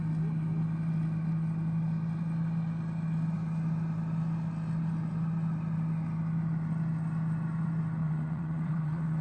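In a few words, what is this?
combine harvester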